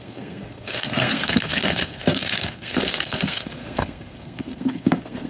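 Thin clear plastic crinkling and crackling in quick bursts for a couple of seconds as a penny sleeve for a trading card is pulled out and handled. A couple of faint crinkles follow near the end.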